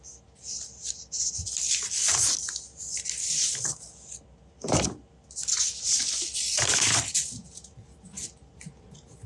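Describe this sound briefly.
Stiff, aged-looking facsimile paper sheets rustling and crackling in repeated bursts as they are handled and shuffled, with a few sharper taps as pages are laid down.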